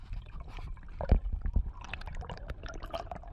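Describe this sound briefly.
Underwater water noise heard through an action camera: a low rumble and gurgling as a diver hauls an octopus out of its hole and swims upward.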